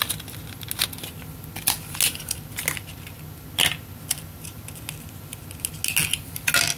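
Small plastic blister pack being peeled open and handled: the paper backing tearing away, with scattered short crinkles and clicks of thin plastic, and a cluster of them about five and a half to six and a half seconds in.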